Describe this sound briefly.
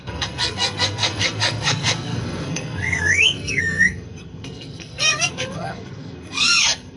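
Indian ringneck parakeets calling: rapid strings of sharp chattering clicks mixed with shrill whistled notes that glide up and down, in loose bursts with short gaps between them.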